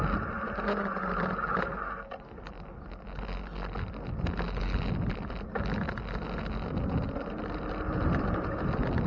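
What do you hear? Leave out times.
Wind rushing over the microphone while riding a bicycle.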